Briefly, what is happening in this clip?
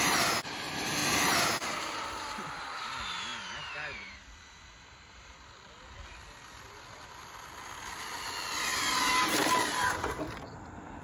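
Arrma Infraction V2 6S RC car's brushless electric motor screaming at full throttle on a speed run, at about 90 mph. The whine rises in pitch as the car launches and fades as it heads away.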